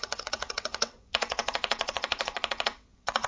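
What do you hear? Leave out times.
Typing on an iQunix OG80 Dark Side mechanical keyboard, a 75% board with a polycarbonate case, factory-lubricated TTC switches and PBT double-shot keycaps. The keystrokes come in quick runs of clicks, broken by brief pauses several times.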